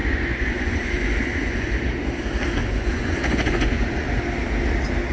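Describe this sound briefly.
Steady low rumble and hiss of open-air background noise.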